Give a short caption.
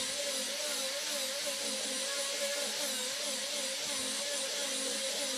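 Corded angle grinder with a sanding disc running as it sands a clamped wooden block, a steady whine whose pitch wavers slightly.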